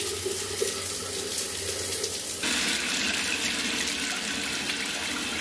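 Shower head spraying water against a tiled wall, a steady hiss that grows brighter about halfway through and cuts off suddenly just before the end.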